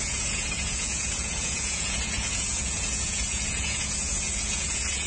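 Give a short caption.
High-pressure washer jet spraying water onto a tanker truck.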